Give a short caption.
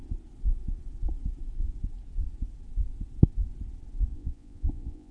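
Adult man's heartbeat picked up by a microphone strapped against his chest: hard, thumpy, pounding beats repeating at an even pace.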